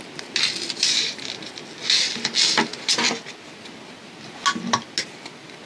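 Fine metal jewelry chain and wire being handled, rustling and clinking in the fingers in two short spells, then a few sharp small metal clicks as round-nose pliers are taken up.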